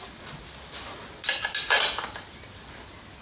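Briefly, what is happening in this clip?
Metal clinks as the rocker cover is set onto the Ferguson TED20 engine's cylinder head.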